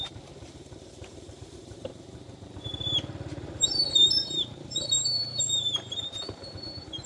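Small motorcycle engine running faintly as the bike rolls down a dirt path. From about two and a half seconds in come repeated short, high-pitched squeaks.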